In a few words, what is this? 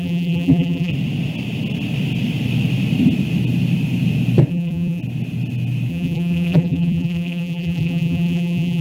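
fireworks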